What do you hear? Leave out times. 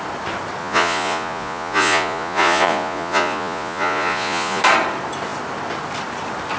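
Metal spoon scraping and clinking against a small aluminium vaporizer pan and a sheet-metal tray as oxalic acid crystals are spooned in.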